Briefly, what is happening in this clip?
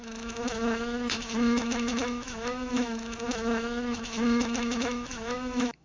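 A steady insect buzz, like a fly, with a slightly wavering edge.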